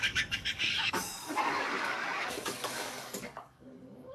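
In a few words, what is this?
cat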